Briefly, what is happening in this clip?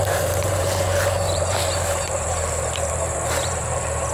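Steady high-pitched insect chirring, likely crickets in the grass, with a few faint clicks scattered through it.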